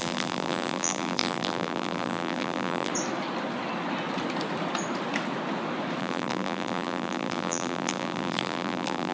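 Wind rustling the leaves of a mango tree. Over it comes a steady run of short, very high chirps about every half second, and a sharp click just after the start.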